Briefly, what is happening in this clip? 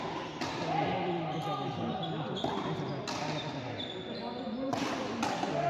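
Frontenis rally: racquets striking the small rubber ball and the ball smacking off the frontón wall and floor in quick, irregular cracks, each echoing in the large walled court. Voices talk underneath.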